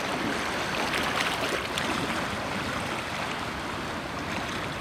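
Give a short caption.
Small sea waves washing and swirling over shallow rocks at the shoreline.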